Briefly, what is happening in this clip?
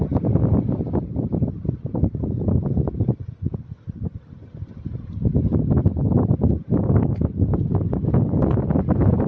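Steady noise of a vehicle driving down a winding hill road, engine and road noise heard from on board.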